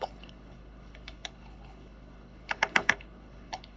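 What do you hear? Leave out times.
Food preparation in a small kitchen.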